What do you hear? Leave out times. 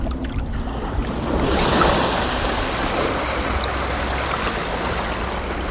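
Ocean surf and wind.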